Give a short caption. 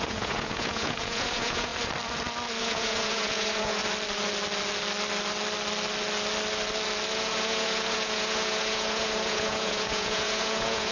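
Quadcopter motors and propellers buzzing steadily, heard close up from the camera mounted on the drone.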